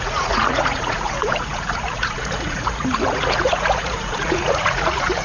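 Shallow river water babbling and lapping right at the microphone, a dense run of small gurgles and splashes over a steady low rumble of flowing water.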